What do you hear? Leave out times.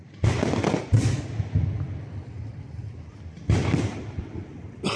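Aerial firework shells bursting in an irregular run of sharp bangs, each with a short echoing tail.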